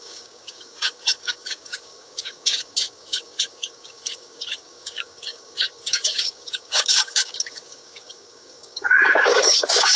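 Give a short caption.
Clear plastic wrap crinkling and crackling under fingertips as it is pressed and pushed around over wet ink on a glass mat.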